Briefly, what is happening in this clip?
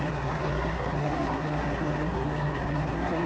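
Milk tanker's engine running steadily to drive the milk pump while milk is metered into the tank.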